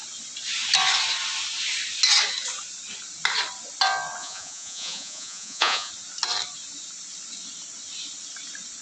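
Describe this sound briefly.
Kitchen clatter of metal cookware and utensils.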